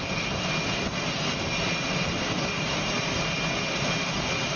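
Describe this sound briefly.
F/A-18 jet engines running on a carrier flight deck: a steady loud roar with a high whine.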